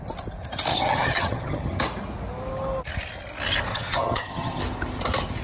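Stunt scooter wheels rolling on skatepark concrete, with several sharp clacks as the scooters land and hit the ground.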